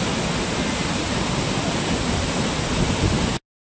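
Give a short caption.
Steady rushing of a waterfall, an even wash of falling water.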